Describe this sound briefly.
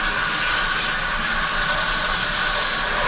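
Water spraying steadily from a shampoo-basin sprayer as hair is rinsed.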